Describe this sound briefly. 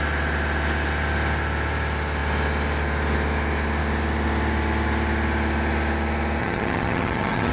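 Diesel engine of a Genie Z-135/70 boom lift running steadily at an even speed while the boom is swung and lowered.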